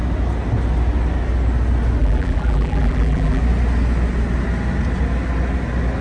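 Busy city street ambience: a steady rumble of road traffic with an even background hum of the street.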